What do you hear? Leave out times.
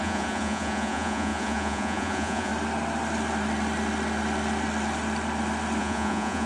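StoneTermite compact drill rig running steadily with its Drillcom drifter drilling into a stone block: a loud, unbroken mix of a steady machine hum and dense hammering-and-hiss noise, with no pause or change.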